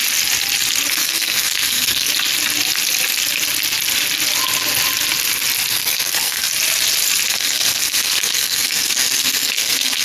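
Crumb-coated potato snacks shallow-frying in hot oil in a pan: a steady sizzle thick with fine crackling.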